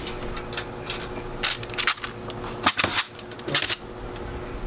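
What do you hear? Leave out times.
Antique hand-operated candy chopper's metal blades clacking down through a rope of hard candy.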